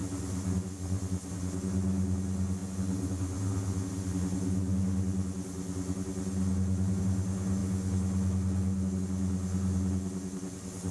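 Ultrasonic cleaning tank running with its water circulation: a steady electrical-mechanical hum with an even high hiss.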